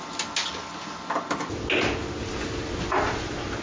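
A few light, scattered clicks and knocks from handling a small plastic mesh Wi‑Fi router and its plug-in power adapter, the loudest about two seconds in.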